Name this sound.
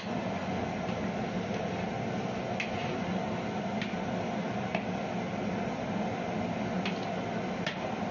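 cooking pot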